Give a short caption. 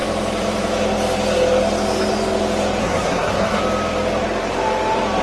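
JCB 140 excavator's diesel engine running steadily under load while the hydraulic arm digs the bucket into a sand pile and lifts it.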